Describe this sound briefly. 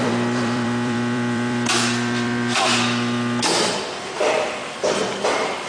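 Electric motor stator energized from the mains: a switch click.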